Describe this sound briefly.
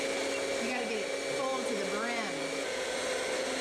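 Sunbeam electric stand mixer running steadily, its beaters creaming butter and sugar in a glass bowl until the dough is fluffy.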